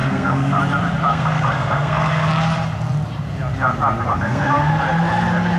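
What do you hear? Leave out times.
Several folkrace cars' engines revving and racing together, their notes rising and falling as they accelerate and lift. Tyres skid on the loose track surface.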